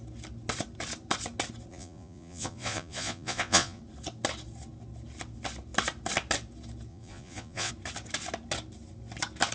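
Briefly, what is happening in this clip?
A deck of tarot cards shuffled by hand: quick, irregular slaps and flicks of the cards against one another, coming in clusters.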